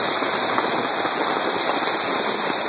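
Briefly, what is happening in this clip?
Small hail and heavy rain falling on wet pavement: a steady hiss with scattered sharp ticks of hailstones striking.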